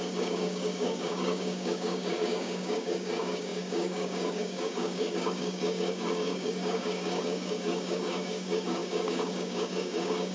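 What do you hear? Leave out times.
Emco Compact 8 lathe spindle running: a steady hum with a fast, irregular rattle over it and a thin high whine. This is the spindle noise the owner is troubleshooting.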